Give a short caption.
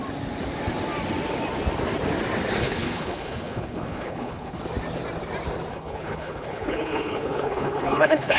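Steady wind on the microphone over beach surf, with the faint, slowly shifting drone of propeller aerobatic planes overhead.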